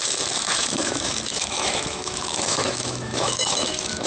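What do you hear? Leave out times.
Close-miked biting and chewing of a flaky, croissant-crust egg tart topped with mochi: repeated crisp crunches and crackles of the layered pastry throughout.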